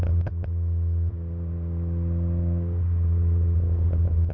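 Exhaust of a turbocharged 1.7-litre Ford Puma four-cylinder engine in a Ford Fiesta, through a stainless turbo-back system with a Piper back box, heard at the tailpipe while driving at steady revs. A quick cluster of exhaust pops comes in the first second, and two more near the end.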